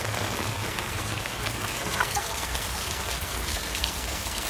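Heavy rain falling on a clear plastic cover and roof, with water running off: a steady hiss with scattered drop ticks.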